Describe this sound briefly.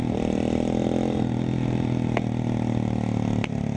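125 cc pit bike engine running under way, its pitch rising and falling with the throttle and otherwise holding a steady note. Sharp clicks are scattered throughout.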